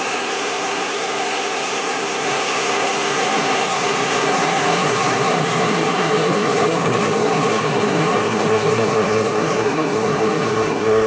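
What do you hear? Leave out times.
Motorboat engine running steadily at speed, with a constant engine tone over the rush of water off the hull.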